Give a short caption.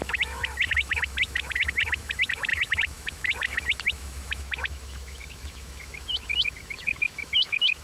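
Male quail (batair) calling: quick runs of short, sharp notes repeated over and over, broken by a few quieter pauses.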